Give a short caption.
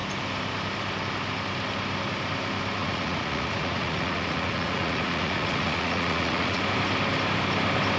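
Case Maxxum 140 diesel tractor running with a Feraboli Extreme round baler in tow, with a fast, regular clicking that fades as the rig drives off.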